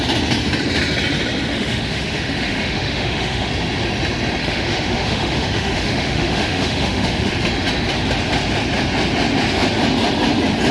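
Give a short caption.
Freight train's tank cars and covered hopper cars rolling past at a steady speed, steel wheels running on the rails.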